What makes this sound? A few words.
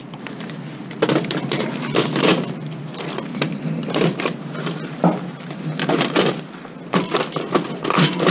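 computer parts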